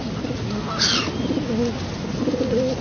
Soundscapes > Nature
BIRDMisc Pigeons-Goose-Gulls-Parakeets-Park Ambience GILLE DüSSELDORF Zoom H3VR 2025-11-27 Binaural
Ambisonics Field Recording converted to Binaural. Information about Microphone and Recording Location in the title.
ambisonics, spatial, binaural, birds, 3D